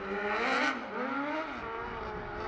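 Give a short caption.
Rally car engine revving hard, its pitch rising and falling again and again as the car slides on tarmac, with tyre noise.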